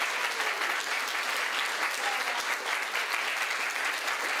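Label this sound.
applause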